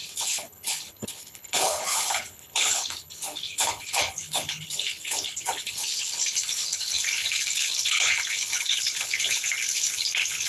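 Urad dal frying in hot oil in a stainless-steel kadai, stirred with a steel spoon that scrapes and clinks on the pan. The scraping strokes are densest in the first half; after that a steady sizzle takes over, with a few more clinks. The dal is being roasted until it turns reddish-golden.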